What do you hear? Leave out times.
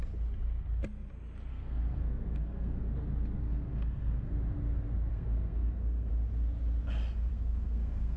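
Tugboat's diesel engines running with a steady low drone.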